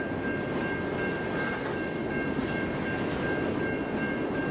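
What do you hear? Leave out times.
Freight train of covered hopper cars rolling past at close range: a steady rumble of steel wheels on the rail, with a steady high-pitched whine above it.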